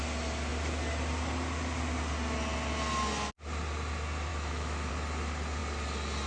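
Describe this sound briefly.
JCB JS205 crawler excavator's diesel engine running under hydraulic load while its bucket digs and lifts wet sand, the engine's pitch rising and falling with the work. The sound drops out briefly a few times.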